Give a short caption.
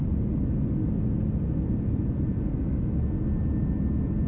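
Airbus A330-300 cabin noise during the climb after takeoff: the wing-mounted turbofan jet engines running at climb power with rushing airflow, a steady low roar with a constant hum through it.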